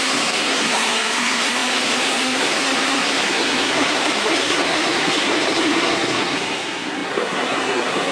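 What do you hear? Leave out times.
Paris Metro trains running on electric traction. First a train pulls out with a motor whine rising in pitch over its running noise.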